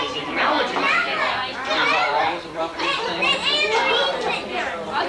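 Many voices at once, children's and adults', talking and calling out over one another in a lively family room, with no pause.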